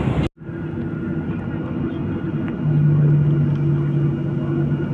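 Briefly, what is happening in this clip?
Jet airliner's engines heard from inside the passenger cabin: a steady rumble with a low hum that shifts slightly in pitch, as the plane moves on the ground at the runway.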